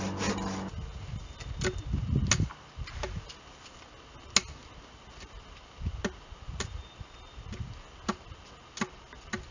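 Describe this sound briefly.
Sawing a wooden pole by hand.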